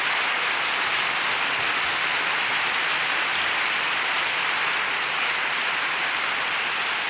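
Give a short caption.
Dense, steady applause from a crowd, starting suddenly and keeping an even level throughout.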